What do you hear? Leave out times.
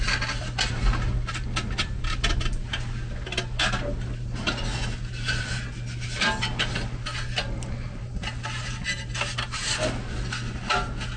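Rusty pressed-steel parts of a 1940s Marx DC-4 toy airplane being handled and turned over by hand: scattered clicks, taps and rubbing of sheet metal.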